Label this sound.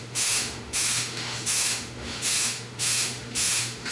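spray can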